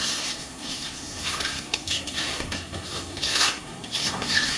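Plastering trowel scraping and spreading cement mortar onto a concrete door frame, in a series of short rasping strokes.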